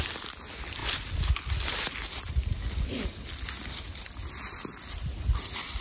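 Footsteps crunching through dry fallen leaves in an irregular walking rhythm.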